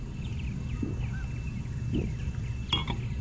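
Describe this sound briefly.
A man sips beer from a stemmed glass, with a few small gulps.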